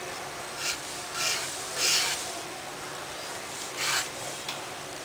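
Fountain pen's metal nib scratching across paper in about six short strokes while drawing a curved line, the longest and loudest stroke near the middle.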